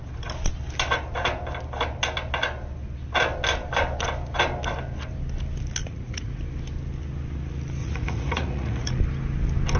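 Bicycle-chain links of a homemade chain wrench clinking and rattling against a rusty wheel hub nut as the chain is handled on and off the nut, in clusters of quick metallic clicks. One sharp metal knock about half a second in is the loudest sound.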